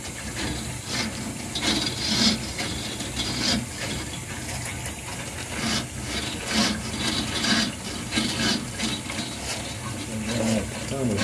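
Drain-cleaning machine cable turning and scraping inside the drain pipe in irregular bursts as it is worked through a partly blocked laundry drain.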